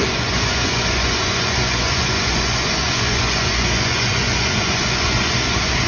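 Glassworking torch flame burning with a steady, even hiss.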